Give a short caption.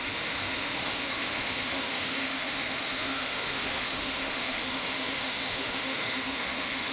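Band sawmill running steadily, its blade sawing lengthwise through a slab of dry teak, with a steady high whine over the machine noise.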